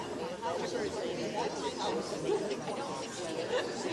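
Indistinct chatter of several people talking at once in a large indoor hall.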